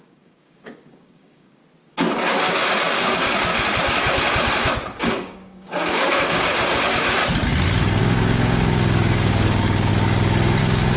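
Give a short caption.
Huskee (MTD) lawn tractor's 22 hp Briggs & Stratton V-twin being cranked by its starter off a jump starter, since the battery is dead.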